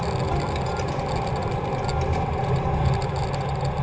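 Off-road vehicle engine running steadily at low speed as it crawls over a rocky trail, with scattered small knocks and rattles from the rough ground.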